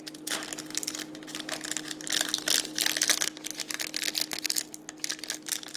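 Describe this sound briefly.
Foil trading-card pack crinkling and tearing as it is worked open with difficulty.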